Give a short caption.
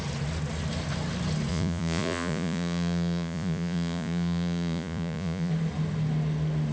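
Car engine idling steadily.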